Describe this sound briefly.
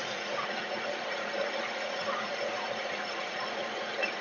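Wood lathe running with a steady hum while a hand chisel cuts into the spinning wooden leg blank, a continuous scraping of wood being turned.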